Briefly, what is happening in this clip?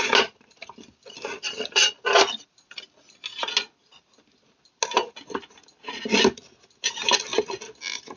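Handling noise from the metal chassis and front panel of an old Unitra Zatra power supply being taken apart.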